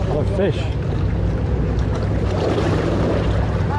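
Steady low drone of a motorboat engine running on the water, with wind noise over it and a brief voice about half a second in.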